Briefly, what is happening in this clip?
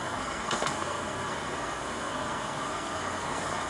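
Sharp clicks from working a ThinkPad laptop's controls.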